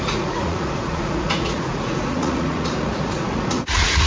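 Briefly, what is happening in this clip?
A spatula tapping and scraping a wok, a few sharp clicks over a steady hiss of food frying.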